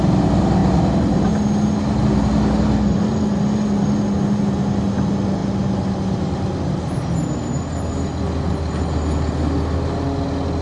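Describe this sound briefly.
Cummins ISC diesel engine of a 1999 NovaBus RTS transit bus heard from on board, running with a steady low drone for most of the stretch.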